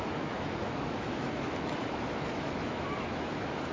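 A fast mountain river rushing over rocks: a steady, even noise of running water.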